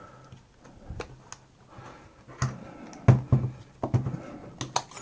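Scattered light clicks and taps of hands handling a Zeiss Contaflex Super B camera body as its back is worked off, with a few sharper clicks past the middle.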